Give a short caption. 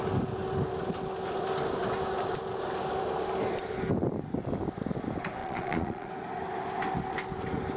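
Heavy truck's diesel engine running at crawling speed, with a steady whine over the engine noise.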